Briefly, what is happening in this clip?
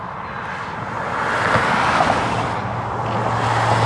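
Distant GE P42DC diesel locomotive leading a passenger train.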